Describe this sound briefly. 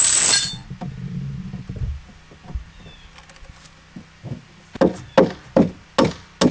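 Metal chain clinking and rattling.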